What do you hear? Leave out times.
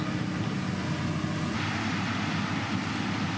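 Motor graders' diesel engines running steadily under load while spreading gravel.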